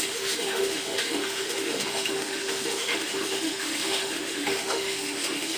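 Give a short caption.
Wall tap turned on, water running steadily from it and splashing onto a tiled floor, with hands rubbing and splashing the water over bare feet and legs. The running water starts suddenly and goes on without a break.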